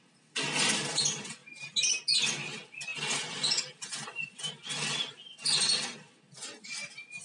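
Lovebirds flapping about in a wire cage in repeated bursts starting about half a second in, mixed with the rustle of a cloth catching net, with short high chirps.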